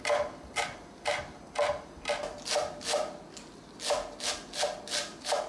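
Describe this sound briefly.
Knife chopping on a cutting board.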